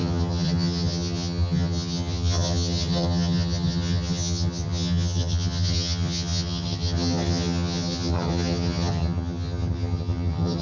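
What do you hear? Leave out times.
A colony of sand martins chattering.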